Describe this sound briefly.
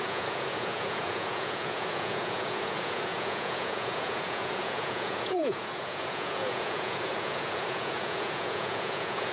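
Mountain stream rushing steadily over shallow rocks and riffles.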